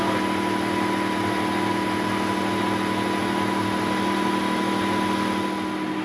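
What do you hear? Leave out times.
1972 Weiler Matador SV lathe running at 800 rpm under power feed while a small boring bar takes a light finishing cut in a gear blank's bore. It makes a steady machine hum with a whine.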